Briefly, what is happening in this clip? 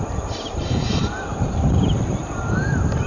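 Birds calling, with several short caws and a couple of whistled rising-falling notes, over a low rumble from a distant approaching electric multiple unit train.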